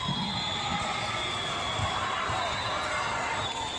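Echoing din of a crowded indoor sports hall during volleyball play: many voices, shouts and cheers from players and spectators, mixed with the thuds of balls being hit and bounced on the wooden floor.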